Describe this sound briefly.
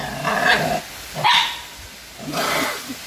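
Dogs barking at a monkey, again and again, in irregular runs of sharp barks.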